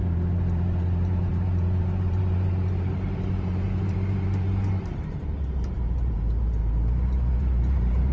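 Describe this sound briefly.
Mercedes-Benz 1113 truck's inline-six diesel engine running loud under way, heard from inside the cab.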